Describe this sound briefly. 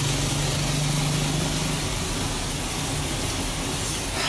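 Steady rush of fast-flowing brown floodwater.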